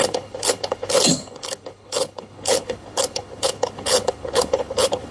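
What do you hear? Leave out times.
Hand socket ratchet clicking in an even, rapid run as a bolt is turned.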